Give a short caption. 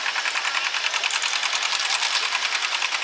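Farm tractor engine running hard at high, steady revs with a rapid, even exhaust pulse, pulling a weight sled in a tractor pull.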